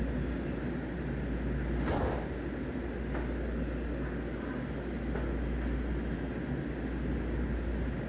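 Light-rail train car's steady low hum and rumble as it stands at the station platform and then starts to pull away, with one sharp knock about two seconds in.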